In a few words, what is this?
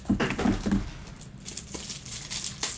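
card pack wrapper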